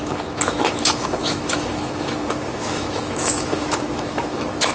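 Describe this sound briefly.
Close-up mouth sounds of crisp deep-fried chicharon bulaklak being bitten and chewed.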